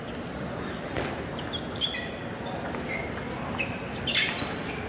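Table tennis rally: the ball clicks sharply off bats and table a few times, the loudest near the end, with short squeaks of shoes on the court floor over the echoing background of a large sports hall.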